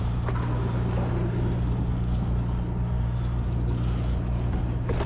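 Sportfishing boat's engine running with a steady low drone, with water and wind noise over it.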